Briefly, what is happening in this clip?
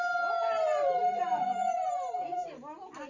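A conch shell blown in one long, steady note while women ululate over it in gliding, wavering calls.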